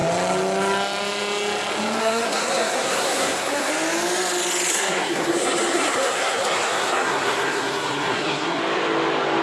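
Drag cars, among them a 2JZ-powered Honda, launching off the line and accelerating hard down the strip. The engine note climbs steeply for about five seconds, then holds high and steady as the cars run away.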